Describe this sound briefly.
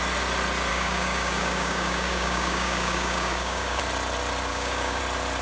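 Mini combine harvester's twin-cylinder engine running steadily with a low drone.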